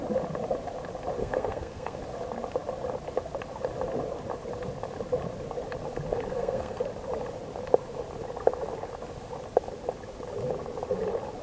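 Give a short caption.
Muffled underwater sound of moving water picked up by an action camera sealed in its waterproof housing.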